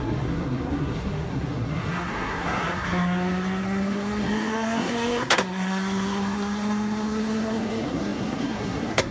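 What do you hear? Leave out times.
A car's engine at full throttle on a highway, heard from inside a car's cabin, pulling hard through the gears: its pitch climbs steadily and drops back at each upshift, over and over.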